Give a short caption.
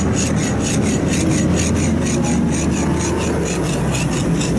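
A steel cleaver blade stroked back and forth over a coarse sharpening stone.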